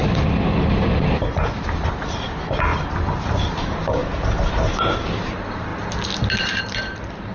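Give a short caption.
Kitchen handling sounds.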